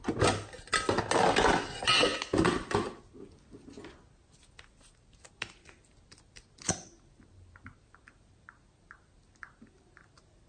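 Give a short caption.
Close-up handling of small plastic cosmetic bottles and lip-gloss tubes: scattered sharp clicks of caps and containers.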